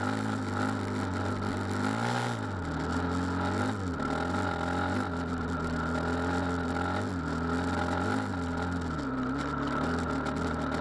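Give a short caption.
Gas Gas 450 Wild HP engine running under load, its pitch rising and falling with the throttle.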